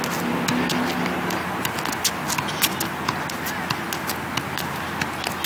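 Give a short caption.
Soccer ball being juggled.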